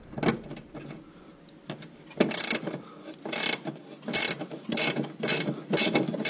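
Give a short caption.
Hand ratchet clicking as bolts on a car's front body panels are undone.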